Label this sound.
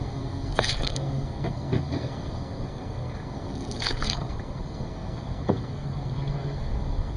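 canoe paddle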